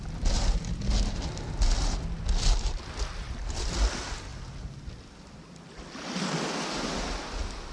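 Wind buffeting the microphone in gusts, over small waves washing onto a shingle beach. A wave surges up the pebbles with a rising hiss about six seconds in.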